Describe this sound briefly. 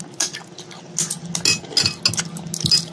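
Close-miked chewing of prawn curry and rice eaten by hand: irregular wet smacks and clicks of the mouth and teeth, with no rhythm.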